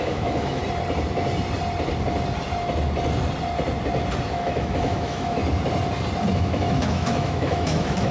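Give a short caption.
Sound of a real freight train.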